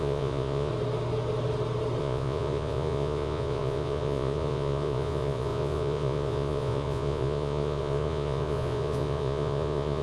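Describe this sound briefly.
A steady mechanical hum holds at one pitch throughout. Faint, short scrapes of a straight razor cutting through lathered stubble come now and then.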